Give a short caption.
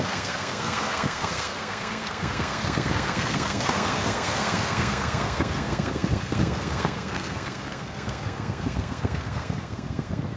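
Pickup truck driving slowly over rough ground, heard from a microphone mounted outside on the body: a steady low engine and tyre rumble under heavy wind noise on the microphone, with a few short knocks.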